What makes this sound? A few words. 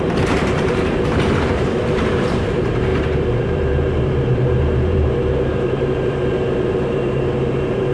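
bus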